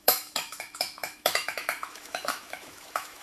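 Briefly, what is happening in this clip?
Kitchen work with utensils and dishes.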